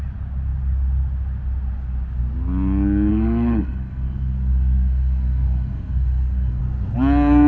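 Hereford cattle mooing twice: a call of about a second midway, then a louder one near the end that rises in pitch at its start. A steady low rumble lies underneath.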